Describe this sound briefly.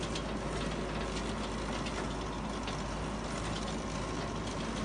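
Tractor engine running steadily under load while driving a Yodha super seeder, whose rotor blades churn the soil. Scattered sharp clicks and knocks come through the dense, steady noise.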